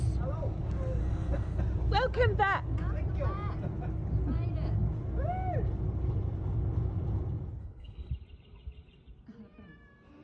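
The Maritimo 48's engines idling with a low, steady rumble while the boat is berthed, then shutting down about eight seconds in. Over them come several short calls that rise and fall in pitch, the loudest a couple of seconds in.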